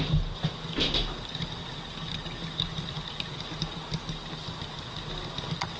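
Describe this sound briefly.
A metal spoon beating eggs and milk in a ceramic bowl, clinking and tapping irregularly against the bowl.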